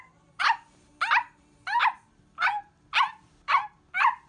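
A child imitating a dog whining for affection from its owner with the voice: a string of short, high, falling whimpers, close to two a second.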